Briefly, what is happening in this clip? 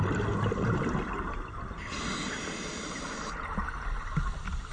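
Scuba diver breathing through a regulator underwater.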